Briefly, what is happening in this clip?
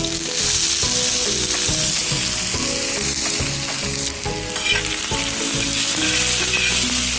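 Chopped onions frying in hot oil with tempering spices on a hot cooking pan.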